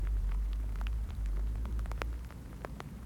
Weißwasser, Germany - Distant mine work in the hardening rain
Rainy grey misty weather at dusk. But during this recording a small touch of magic – the sun suddenly appeared as small disc of misty orange in the gloom. Strangely uplifting and very atmospheric in the spattering rain.
Weißwasser/Oberlausitz, Germany, 18 October, 17:47